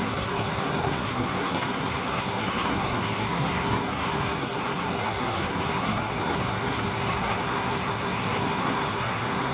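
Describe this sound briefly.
A New Holland TM150 tractor running steadily under load, driving a trailed forage harvester whose chopper blows cut grass into a trailer.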